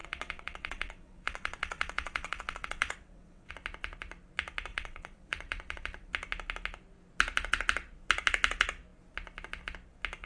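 Typing on a mechanical keyboard: quick runs of clacking keystrokes, each run about a second long, with short pauses between them.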